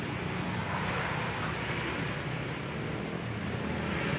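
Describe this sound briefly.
Street traffic on a city road, cars and motorbikes passing with their engines running.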